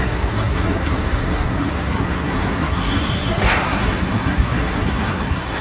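Steady low outdoor rumble of wind on the microphone and distant city traffic below, with a brief gust about three and a half seconds in.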